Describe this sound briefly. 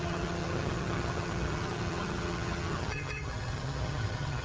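MSRTC bus under way on the road.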